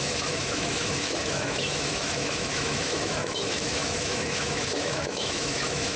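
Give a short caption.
Fried rice sizzling in a hot wok while a metal ladle scrapes, stirs and knocks against the pan many times in an irregular rhythm, with a steady hum underneath.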